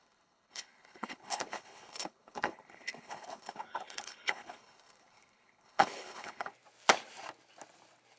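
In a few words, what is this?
toy figures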